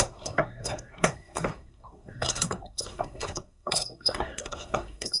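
Scattered small clicks and knocks, with a few short squeaks, from the steel spindles and handles of wooden handscrew clamps being turned and their jaws closed on a workpiece.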